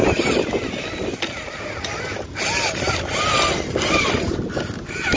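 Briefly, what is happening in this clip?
Electric motor and gearbox of an RC4WD Trailfinder scale rock crawler whining as it crawls over lava rock.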